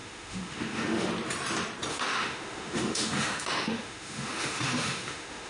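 Kitchen handling clatter: a serving spoon set down on the worktop and a frying pan shifted across a glass induction hob, a few knocks and scrapes, the loudest a little over one and a half seconds in.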